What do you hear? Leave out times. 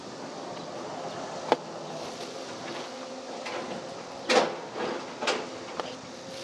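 A curved knife cutting into and prying apart a ripe jackfruit on a metal tabletop: scattered sharp clicks and knocks.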